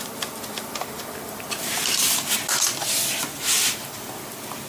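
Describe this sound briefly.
Irregular light clicks, taps and short scrapes of a paintbrush dabbing and scrubbing in a plastic watercolour paint tray.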